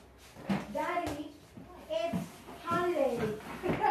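A young child's voice, high-pitched vocalising or calling out in short bursts in a small room.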